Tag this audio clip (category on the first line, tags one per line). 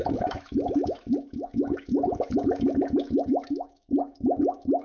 Sound effects > Objects / House appliances
toilet
gurgle
water
bubbles